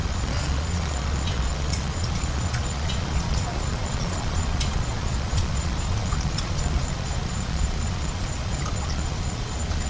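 Light clicks and taps of chopsticks and a spoon against small bowls while eating, over a steady low outdoor hum.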